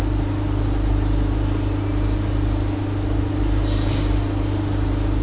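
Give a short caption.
A steady low hum.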